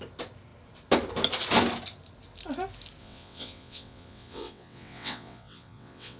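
Tableware at a meal: scattered clinks and knocks of glasses, dishes and cutlery, with a louder clatter about a second in.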